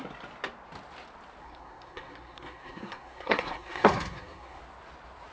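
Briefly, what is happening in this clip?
Footsteps on rubble and broken roof tiles: scattered crunches and knocks.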